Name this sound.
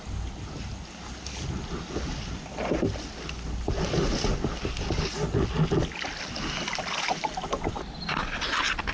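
fish splashing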